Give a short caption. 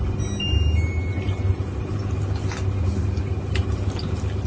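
Choy sum boiling in a wok of water, with light scattered clicks of wooden chopsticks stirring the greens against the pan, over a steady low hum.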